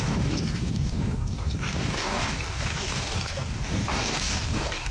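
Water splashing and sloshing as a swimmer stands up and wades through shallow lake water, with small waves lapping close by and wind rumbling on the microphone. The splashing is strongest about four seconds in, as the legs stride through the water.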